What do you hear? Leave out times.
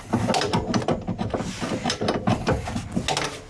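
Irregular clicks, knocks and scrapes of a wrench and hand tools against engine parts while the accessory-belt tensioner is being worked to slacken the belt, with some handling noise.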